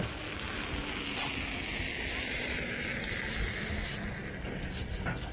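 A shovel knocks sharply once against a wheelbarrow as a load of concrete mix is tipped in, followed by two lighter knocks over a steady hiss.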